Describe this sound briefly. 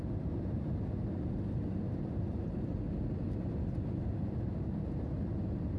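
Airbus A320 cabin noise on final approach: a steady rush of engines and airflow.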